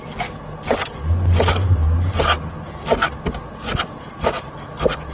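Kitchen knife slicing raw pork tenderloin into chunks on a wooden cutting board, the blade knocking lightly on the wood with each cut, in irregular strokes about two a second.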